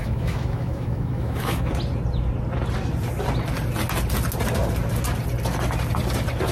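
A horse's hooves stepping and shuffling in soft sand, giving scattered soft thuds and scuffs over a steady low background rumble.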